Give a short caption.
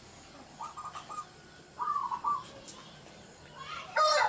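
Caged zebra doves (perkutut) cooing in short staccato phrases.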